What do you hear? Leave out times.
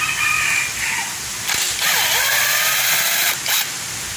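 A power drill turns a flywheel puller bolt on a Stihl 070 chainsaw to pull the flywheel.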